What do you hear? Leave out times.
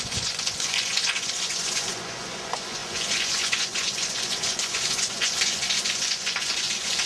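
Heavy hurricane rain pouring down, a dense hiss full of close spatters.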